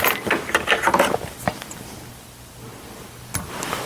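Light clicks and taps from fly-tying tools and hardware being handled at the vise: a quick run of them in the first second, then one more click near the end.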